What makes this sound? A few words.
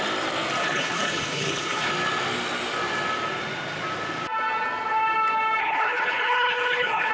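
siren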